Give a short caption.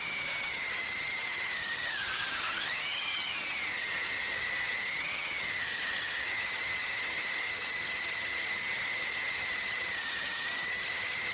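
GEPRC Cygnet 2-inch FPV drone's brushless motors and props whining at high pitch over a hiss, the pitch dipping and rising with the throttle.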